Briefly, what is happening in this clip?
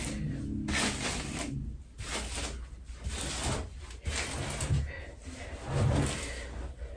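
A comb pulled through long hair again and again.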